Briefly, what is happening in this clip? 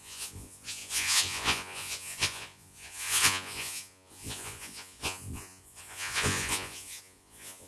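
Glossy paper pages of an IKEA catalogue being handled and turned.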